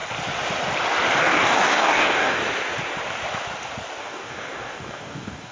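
Sea water washing onto a rocky shore, swelling to a hiss that peaks about two seconds in and then slowly fades. Wind rumbles on the microphone underneath.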